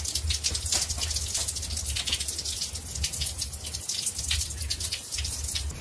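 Water dripping and trickling from the loosened flange joint of a Bell & Gossett 100 series circulator pump, in many irregular drips and splashes over a low steady hum. It is the small amount of water trapped between the closed isolation valves draining out.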